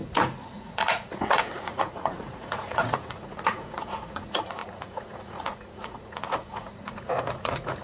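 Irregular small clicks and taps of plastic and wire being handled, with a few sharper clicks in the first five seconds, as a loose cable is pushed back into place inside a coffee machine's plastic housing.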